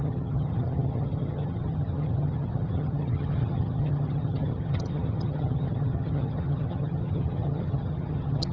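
Steady low drone of a car's engine and tyres on the road, heard from inside the cabin while driving.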